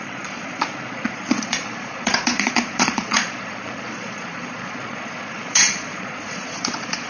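Clicks and light knocks of a thin plastic soft-drink bottle being handled on a tabletop. There is a quick run of clicks about two and a half seconds in and one sharper knock about five and a half seconds in, over a steady background hiss.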